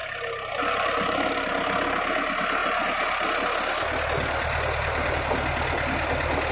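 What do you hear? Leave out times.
Tractor's diesel engine running while working soft, wet field soil.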